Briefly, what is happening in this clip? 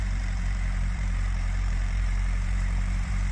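1954 Ferguson TEF20's four-cylinder diesel engine running steadily under load, pulling a single-furrow plough through the soil.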